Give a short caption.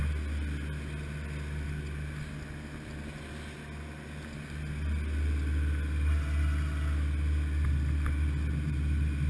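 Motorboat engine running steadily under way, heard from inside the wheelhouse with the rush of hull and water noise.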